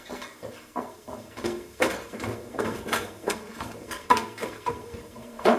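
Irregular light knocks and clunks, a few a second, with a faint metallic ring: the base of a floor drill press rocking against a concrete floor as the machine is tipped by its head. The machine is top heavy.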